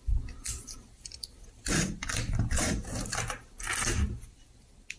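Small plastic building-brick pieces clicking and rattling as they are handled and pressed onto a model, with a few louder handling scrapes about two and four seconds in.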